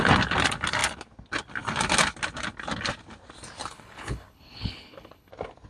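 Crinkling and rustling of a metallised plastic anti-static bag as a circuit card is slid out of it. The crackling is dense and loud for about the first three seconds, then thins to a few scattered rustles.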